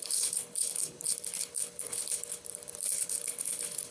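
Plastic shrink-wrap on a trading-card deck box crinkling and crackling in quick, irregular bursts as it is picked and pulled at to get it open.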